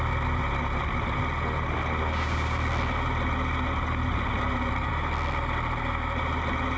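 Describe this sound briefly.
Yamaha TT250R Raid's air-cooled single-cylinder four-stroke engine running steadily as the motorcycle rides along, with a low hum and wind rush.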